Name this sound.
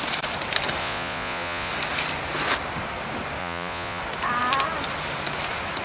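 leaves rustling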